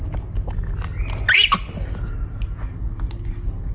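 A baby monkey gives one short, loud, high-pitched squeal about one and a half seconds in, while the two babies suck at a milk bottle with small wet clicking sounds.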